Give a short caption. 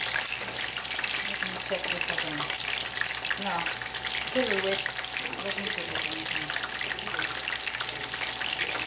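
Corn tortilla pieces deep-frying in hot oil in a skillet: a steady crackling sizzle as the oil bubbles around them while they crisp into chips.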